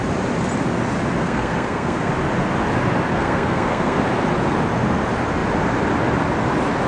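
Steady city traffic noise: a constant wash of passing cars and street din, swelling slightly mid-way.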